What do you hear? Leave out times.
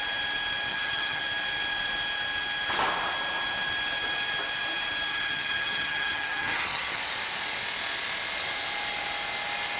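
Water-cooled diamond blade of an automatic stone cross-cutter sawing through a granite slab.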